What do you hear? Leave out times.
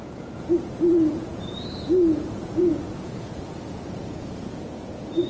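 An owl hooting.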